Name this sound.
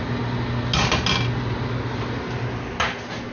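plates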